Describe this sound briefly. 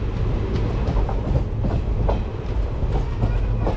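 Passenger express train running along the track: a steady low rumble of the coaches.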